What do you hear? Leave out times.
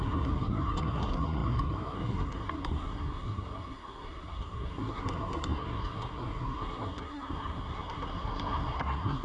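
Mountain bike ride down a dirt trail: wind buffeting the camera microphone over the noise of the bike rolling over the ground, with a steady hum underneath.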